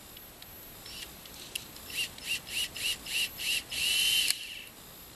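Cordless drill driving a screw into the wooden coop: six short trigger bursts, each a quick whine up and down in pitch, then one longer run that stops suddenly.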